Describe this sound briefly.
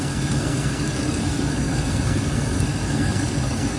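A pot of chicken tahri boiling hard on the stove: a steady bubbling hiss over a low hum.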